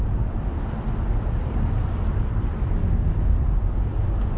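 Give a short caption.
Car driving on wet city roads: a steady low rumble of engine and tyres with road hiss, unchanging in level throughout.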